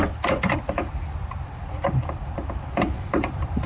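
Scattered sharp metallic clicks and scrapes of a screwdriver on the setscrew of a ground lug in a metal electrical disconnect box, tightening down a ground wire, over a low steady hum.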